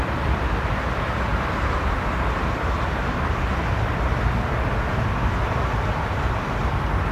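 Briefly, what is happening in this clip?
Steady, unchanging drone of the Piper PA-46-350P's piston engine running at a distance, with no rise in pitch.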